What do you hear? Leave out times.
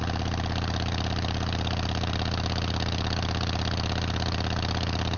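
A vehicle engine running steadily as a deep, even drone under a hiss.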